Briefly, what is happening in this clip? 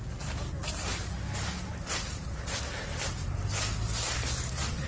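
Footsteps of a person walking between orchard rows, with frequent irregular crackles over a steady low rumble.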